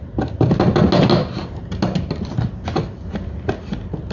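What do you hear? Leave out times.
Scattered small taps, clicks and scrapes of an old wooden toolbox panel being handled and probed with a screwdriver on a wooden workbench.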